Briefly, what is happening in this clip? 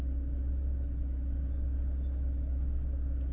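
Engine and road noise inside the cab of an Iveco Eurocargo 12-tonne truck driving slowly up a steep, rough gravel track: a loud, steady deep rumble with a constant hum over it.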